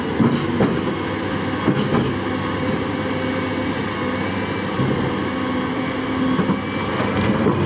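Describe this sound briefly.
Liebherr R980 SME crawler excavator's diesel engine running steadily under load as its steel bucket digs and scrapes through a pile of limestone rocks, with rocks clattering and knocking against the bucket and each other throughout.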